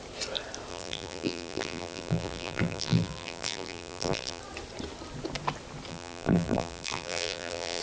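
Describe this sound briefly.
Close-up eating sounds of egusi soup and fufu eaten by hand: wet chewing and smacking with many sharp crunchy clicks, and fingers squishing through the soup.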